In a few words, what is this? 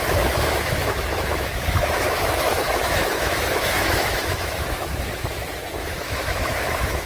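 waves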